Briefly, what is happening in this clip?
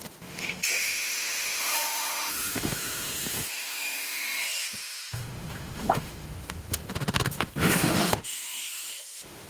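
Sheet-metal workshop sounds in quick succession: scattered knocks and clicks of metal being handled.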